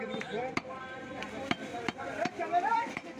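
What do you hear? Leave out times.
Heavy cleaver chopping beef on a wooden chopping block.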